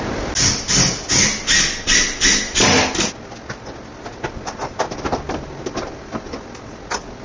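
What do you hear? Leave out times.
Handling noise as an extension cord is worked along a plywood wall and fastened.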